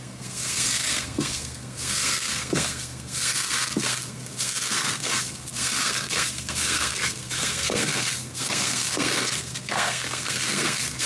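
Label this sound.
slime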